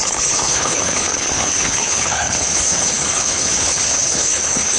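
A steady, high-pitched insect chorus, with a few faint clicks near the start.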